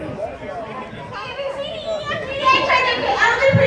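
Crowd of adults and children talking over one another, with several higher children's voices among the chatter.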